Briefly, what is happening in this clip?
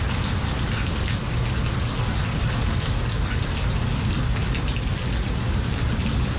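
Steady heavy rain falling on a street.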